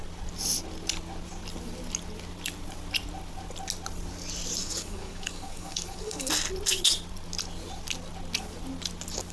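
Close-miked chewing of rice and mutton curry eaten by hand: wet mouth clicks and lip smacks in an irregular run, with a louder wet smack about six and a half seconds in. A steady low hum sits underneath.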